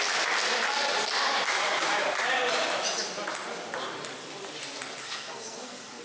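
Table tennis ball clicking off the bats and table in a rally, with voices in the hall. The clicks thin out to a few scattered ones about two and a half seconds in, as the point ends.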